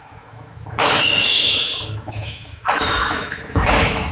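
Badminton rally: rackets striking the shuttlecock four times, roughly a second apart, after a quiet first second. Each hit is a sharp crack with a high ring that fades in the hall.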